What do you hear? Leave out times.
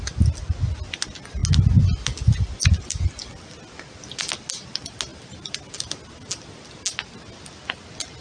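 Wood campfire crackling: irregular sharp pops and snaps.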